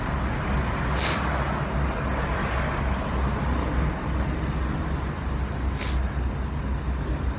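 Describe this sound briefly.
Street traffic noise: a steady low rumble of road vehicles.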